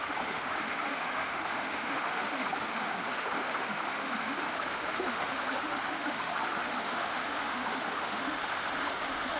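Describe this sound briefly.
Shallow rocky creek babbling steadily as water runs over small drops between the rocks.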